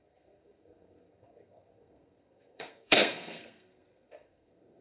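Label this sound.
rifle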